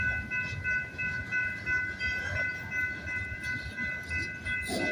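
Grade-crossing warning bell dinging rapidly and steadily over the rumble and rhythmic clatter of double-stack freight cars rolling past. A brief clank comes near the end.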